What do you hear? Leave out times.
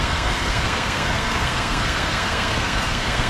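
Rain falling steadily, an even hiss.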